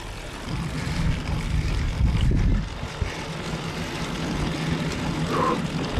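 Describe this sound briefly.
Wind rushing over an action camera's microphone while riding a road bicycle, a steady low rumble.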